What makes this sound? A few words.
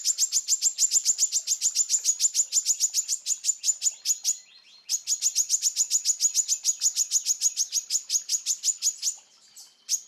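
sunbird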